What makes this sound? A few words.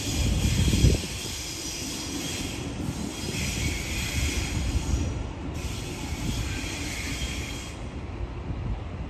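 train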